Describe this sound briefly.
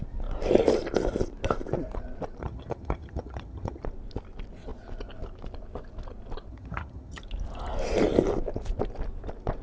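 Close-miked eating sounds: wet chewing and mouth clicks throughout, with three louder slurps of noodles and broth from a soup spoon.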